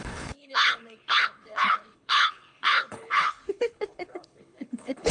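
Small long-haired dog giving six short calls, about two a second, followed by a few quieter short sounds and one loud short noise near the end.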